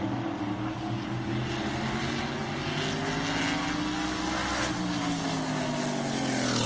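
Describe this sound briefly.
NASCAR Modified race car V8 engines running at speed around a short oval, their pitch rising and falling through the laps.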